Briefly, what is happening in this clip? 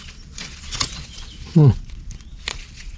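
Hands snapping young wild phak wan shoots off the bush and rustling through stems and dry fallen leaves, in scattered small cracks and rustles.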